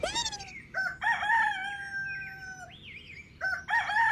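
A rooster crowing twice, about three seconds apart. Each crow rises sharply and is then held for over a second.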